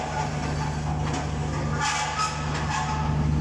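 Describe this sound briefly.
Steady low machine hum, with indistinct voices and a few short knocks.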